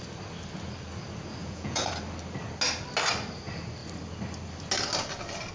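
A spoon scraping and clinking against a metal pan as cooked food is emptied out onto a plate. There are short, sharp clatters about two and three seconds in, another near five seconds, and a longer, louder scrape near the end, over a steady low hum.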